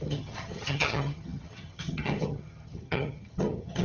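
Several separate metal clinks and knocks as hand tools and steering and suspension parts are worked on a bare car chassis.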